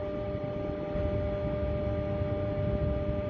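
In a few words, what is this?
testing machine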